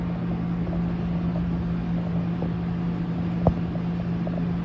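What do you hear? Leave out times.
Steady low mechanical hum over a soft even hiss.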